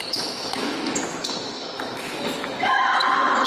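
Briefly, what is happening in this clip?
Table tennis rallies: the ball clicking sharply off the paddles and the table in quick, irregular runs, echoing in a large sports hall.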